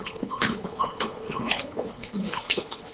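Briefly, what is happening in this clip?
Hands eating rice and egg curry from steel plates: fingers scooping and mixing rice against the metal, with many small clicks and chewing.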